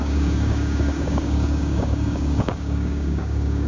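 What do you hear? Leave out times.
Boat's outboard motor running steadily with a deep, even drone while underway.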